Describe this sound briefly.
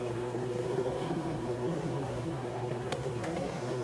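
Honeybees buzzing as a steady, even hum in an opened observation hive.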